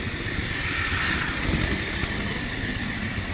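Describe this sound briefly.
Model railway locomotive running, picked up by a camera riding on the train: a steady electric-motor whine over the rumble of small wheels on the track.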